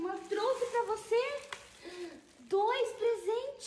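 A high-pitched voice speaking in two short phrases with no words the recogniser caught, the second starting a little under halfway through.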